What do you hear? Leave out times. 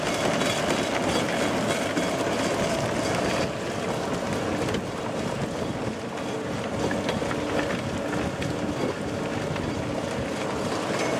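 Belt-driven pecan shelling machine running: a continuous dense clatter of nuts and shells rattling through it over a steady hum.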